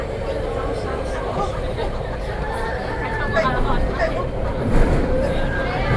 Taipei, Taiwan - Crying child
Crying child, Inside the MRT train, Sony PCM D50 + Soundman OKM II